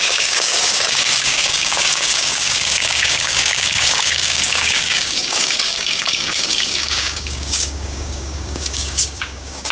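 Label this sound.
frying food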